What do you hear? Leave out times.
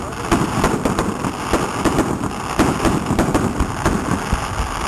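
Fireworks display.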